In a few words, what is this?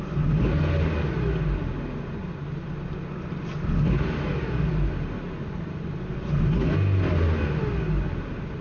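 car engine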